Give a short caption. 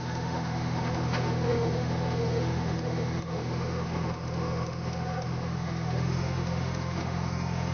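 JCB 3DX Xpert backhoe loader's diesel engine running steadily, loud and unchanging in pitch.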